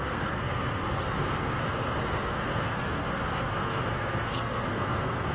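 Steady, loud rushing noise with a few short, high chirps scattered through it.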